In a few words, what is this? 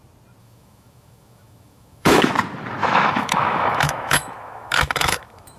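rifle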